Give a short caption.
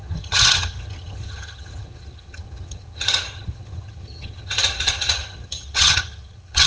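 Airsoft guns firing: sharp single shots and short bursts at irregular intervals.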